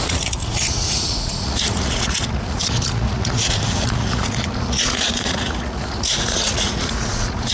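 Garden trowel scraping into loose soil and hands pushing dirt over planted bulbs: irregular small scrapes, crunches and crackles of crumbling earth. A faint steady low hum starts about one and a half seconds in.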